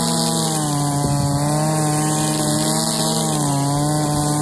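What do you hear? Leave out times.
Husqvarna 545RX brushcutter's two-stroke engine running at high revs with the trimmer line cutting grass, its pitch wavering a little as it is swept through the grass.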